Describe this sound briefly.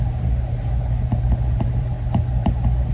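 Apple Pencil tip tapping and stroking on an iPad Pro's glass screen.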